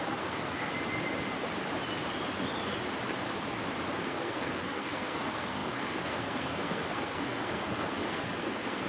種瓜坑, 桃米里 Puli Township - Stream and Birds
Stream and Birds, In the woods
Zoom H2n MS+XY